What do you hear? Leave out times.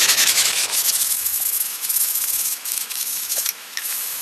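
Wooden hammer handle being rubbed down by hand with sandpaper.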